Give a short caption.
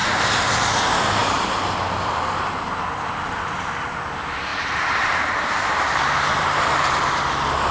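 Turbofan engines of a twin-engine jet airliner at takeoff thrust during its takeoff roll.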